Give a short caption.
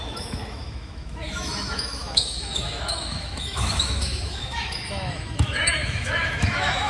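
A basketball bouncing on a hardwood gym floor during play, with indistinct voices of players and onlookers echoing in the large hall.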